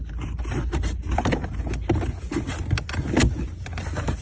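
Plastic centre-console side trim panel being pushed back into place by hand: a string of light clicks and knocks, the loudest about three and a half seconds in.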